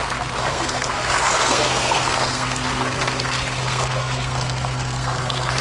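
River water running and splashing, with small scattered splashes and a steady low hum underneath.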